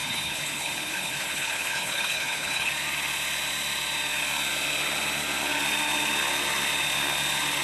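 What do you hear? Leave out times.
Sniper RC helicopter hovering low.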